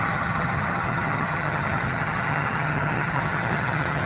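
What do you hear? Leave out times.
Belarus tractor's diesel engine running under load while pulling a loaded tipping trailer through deep sand.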